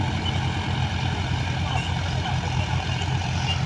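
John Deere tractor's diesel engine running steadily under load while pulling a seed drill, a low, even engine throb.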